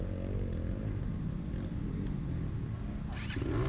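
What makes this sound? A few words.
motorcycle engine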